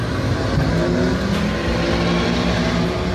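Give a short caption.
A large vehicle or machine running.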